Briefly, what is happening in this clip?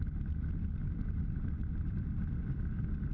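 Turbocharged Subaru EA81 engine of a Mark II Dragonfly, driving a three-blade Warp Drive propeller directly, running steadily as heard inside the cockpit: a low drone with a steady high whine over it.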